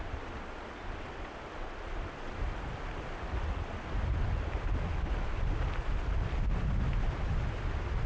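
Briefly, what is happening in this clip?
Steady rush of a river flowing.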